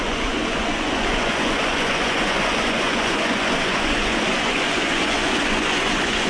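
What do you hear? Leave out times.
Small forest stream spilling over a low rocky cascade: a steady rush of running water.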